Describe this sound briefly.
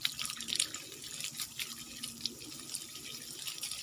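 Water from a garden hose splashing steadily onto a rock and the exposed roots of a bonsai, with frequent sharper spatters as the jet is moved over the roots.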